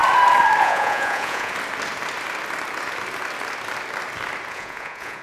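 Audience applauding, with a few voices cheering over it at the start; the applause dies away near the end.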